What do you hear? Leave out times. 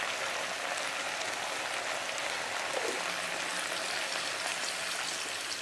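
Chicken pieces frying in a pan: a steady, crackling sizzle.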